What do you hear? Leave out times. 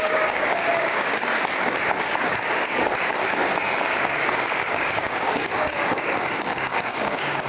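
Audience applauding with dense, steady clapping.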